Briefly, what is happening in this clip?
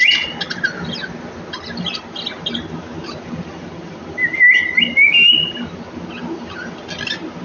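Caged budgerigars and cockatiels chirping.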